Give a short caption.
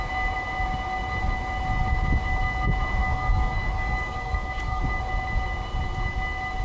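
Level-crossing warning bells of a Dutch automatic half-barrier crossing ringing steadily while the barrier arms lower, a sign that a train is approaching. Under the bells there is a low, uneven rumble.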